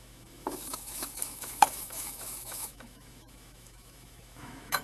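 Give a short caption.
Small bench-work sounds of soldering quadcopter motor wires to an ESC.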